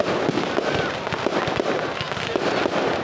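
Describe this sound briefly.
Aerial fireworks going off: a dense, continuous crackling of many small pops, with louder sharp bangs scattered through it.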